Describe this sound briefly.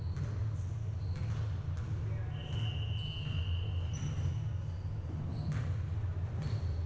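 Basketball game in a gym: a ball bouncing on the court in sharp knocks, sneakers squeaking in short high chirps, with a steady low hum underneath.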